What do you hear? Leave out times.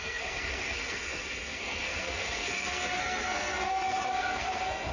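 Class 72 electric multiple unit pulling into the station: its traction motors' whine falls steadily in pitch as it slows, over a growing rumble of wheels on rail. A squealing tone, typical of wheels or brakes, comes in as it passes close.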